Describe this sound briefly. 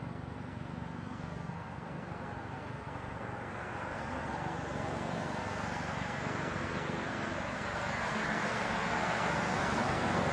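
Street traffic: the steady rush and engine hum of passing road vehicles, heavy trucks among them.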